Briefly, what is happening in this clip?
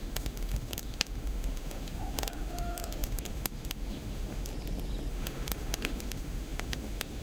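Dry straw and stalks burning in an oven firebox, crackling with frequent sharp, irregular snaps and pops. Birds chirp faintly a few times in the background.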